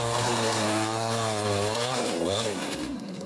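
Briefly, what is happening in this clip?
Chainsaw cutting into a jackfruit tree trunk, its engine pitch rising and falling over and over as the chain bites and eases.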